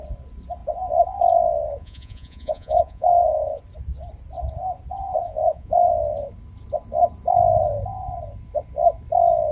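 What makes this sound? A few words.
dove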